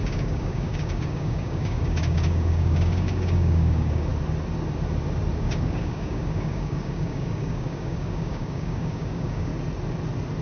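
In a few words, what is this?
car interior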